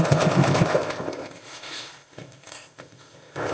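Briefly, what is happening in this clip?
Janome HD9 Professional straight-stitch sewing machine running in three short stop-start runs of stitching, with the needle's rapid, even rhythm and brief pauses between runs.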